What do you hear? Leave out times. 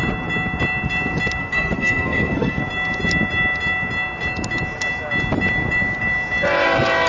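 BNSF diesel freight locomotive's air horn sounding the grade-crossing signal: two long blasts, a short one and a final long one.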